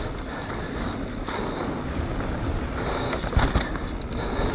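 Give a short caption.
Mountain bike being ridden down a dirt trail.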